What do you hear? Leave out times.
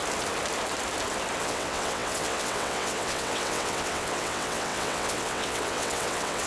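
Gentle rain falling steadily: an even hiss with faint scattered ticks of drops, with no rise or break.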